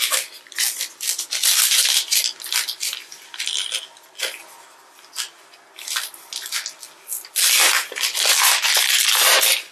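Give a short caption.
Rustling and scraping from trading cards and their pack wrappers being handled and shuffled through, in two long spells.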